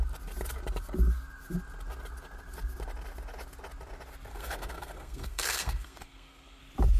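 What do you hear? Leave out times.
Pen nib scratching and scraping over paper in quick, uneven sketching strokes, with a few dull knocks against the desk.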